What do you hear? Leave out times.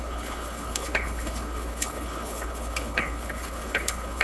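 Small irregular clicks and taps of bamboo skewers being turned and pushed through the holes of a glued MDF frame by hand, over a steady low hum.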